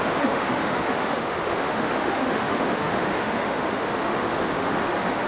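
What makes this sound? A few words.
river rapids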